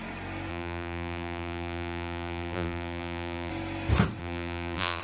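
A pneumatic rivet gun sets a pop rivet in sheet metal: a sharp thump about four seconds in, then a short blast of hissing air a second later. A steady machine hum runs underneath.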